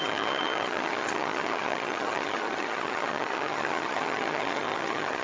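A steady, even hiss of background noise with no rhythm or pitch, and a few faint ticks.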